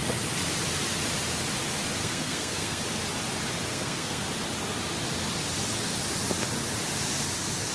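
Steady, even hiss of background noise.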